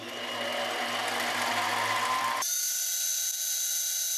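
Harbor Freight Central Machinery 7x10 mini lathe running as a 3/16-inch twist drill feeds into a spinning aluminium part: a steady motor hum with cutting noise that builds over the first second. About two and a half seconds in, the sound jumps abruptly to a higher-pitched whine as the footage is sped up six times.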